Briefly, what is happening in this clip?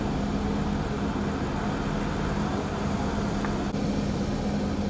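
Steady engine drone with a constant low hum, unchanging in level and pitch, as from an engine idling at the crash scene.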